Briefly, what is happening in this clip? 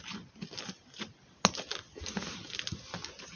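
Slime being squeezed and kneaded by hand.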